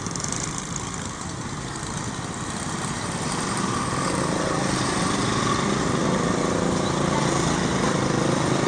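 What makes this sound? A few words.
engine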